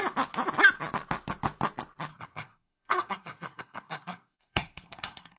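A man laughing hard in rapid, rhythmic bursts, two long fits with a short break between, followed by two sharp smacks near the end.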